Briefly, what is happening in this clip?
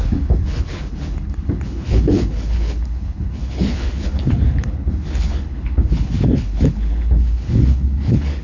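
Grog 25 BPI squeeze marker's bristle tip rubbing and scraping across a wall in irregular strokes, over a low rumble of handling noise.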